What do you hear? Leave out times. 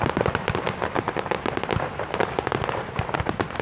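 Fireworks display.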